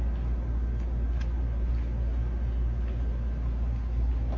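A steady low rumble, unbroken and without speech, with a couple of faint ticks.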